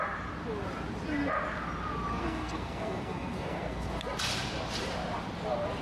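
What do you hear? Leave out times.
Shetland sheepdog giving a few short barks and yips during an agility run.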